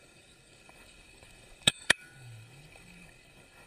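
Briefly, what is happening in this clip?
Small stream water running and lapping faintly while a hand holds a brown trout in the shallow current.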